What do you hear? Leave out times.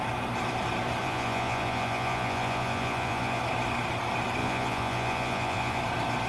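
Steady low machinery hum from the running glove box equipment, even throughout, with a low droning tone under it.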